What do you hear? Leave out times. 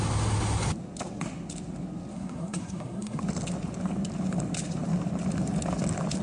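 Small plane's engine running loud and steady inside the cabin as it rolls along the runway.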